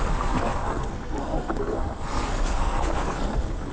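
Kayak paddling on calm water: the paddle blades dip and pull, and water splashes and drips off them in an irregular patter.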